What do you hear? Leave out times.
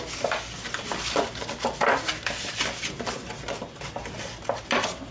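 White cardstock envelope blank being folded and creased by hand, giving a string of short, crisp paper rustles and taps spread irregularly through.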